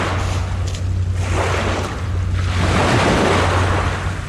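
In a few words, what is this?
waves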